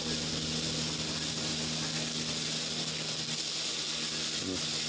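Carne asada sizzling steadily on a camp stove, with a steady low hum underneath.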